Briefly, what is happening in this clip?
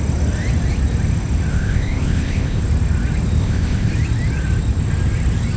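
Birds chirping, many short quick calls scattered throughout, over a steady low rumble and a constant high-pitched whine.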